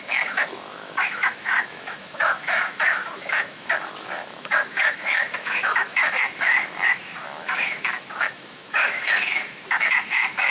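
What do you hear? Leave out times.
A chorus of many frogs calling at night in rapid pulsed croaking trains that overlap and swell and fade in waves. A faint steady high tone runs beneath it.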